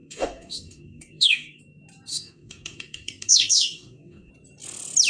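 Caged olive-winged bulbul (kapas tembak) calling in about four short bursts of quick, high, downward-sweeping notes, with small clicks in between.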